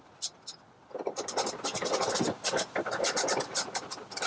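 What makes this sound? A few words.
ratchet wrench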